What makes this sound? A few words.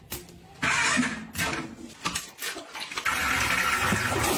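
cleaning brush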